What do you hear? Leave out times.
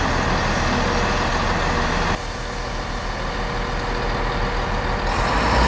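Class 158 Sprinter diesel multiple unit running steadily at the platform.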